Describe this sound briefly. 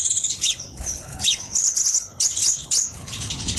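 Crimson sunbird (kolibri sepah raja) singing.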